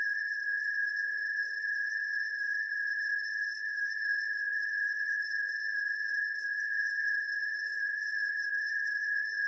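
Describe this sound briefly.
A steady high-pitched pure tone.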